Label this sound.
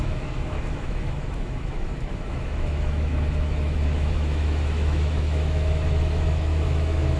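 truck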